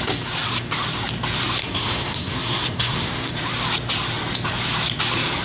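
A paintbrush stroking back and forth across a canvas, blending wet acrylic paint. Each stroke gives a short hiss, about two strokes a second, with a few faint clicks.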